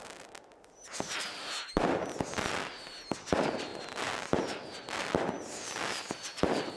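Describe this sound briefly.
Deko Black Ice firework battery firing fast: a dense run of sharp shots and bursting shells.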